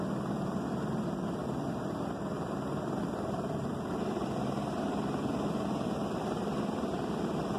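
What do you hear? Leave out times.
Helicopter hovering, its rotor and engine running steadily, over the continuous rush of floodwater pouring through a rocky canyon.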